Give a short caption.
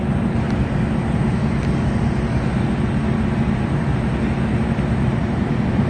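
Steady low rumble of distant city traffic, with a few faint ticks.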